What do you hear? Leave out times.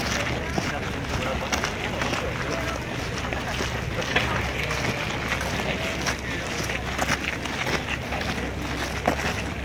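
Footsteps crunching on a gravel and dirt lot as a group walks, with indistinct voices chattering in the background and a low steady rumble underneath.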